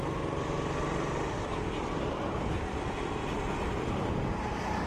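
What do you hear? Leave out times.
Four-stroke 270 cc kart engine running hard through a lap, its pitch rising and falling slowly with the corners over wind and track noise.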